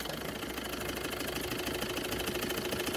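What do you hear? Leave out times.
Turbocharged PAZ bus diesel engine on a test stand firing up and running, the fast even firing strokes getting slowly louder. The engine has developed a heavy knock.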